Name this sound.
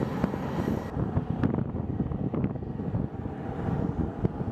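jet engine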